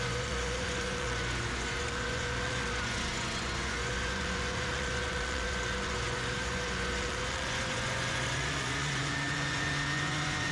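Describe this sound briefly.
1979 Scorpion Whip snowmobile's Cuyuna 440 two-stroke twin engine running under way, its note holding steady.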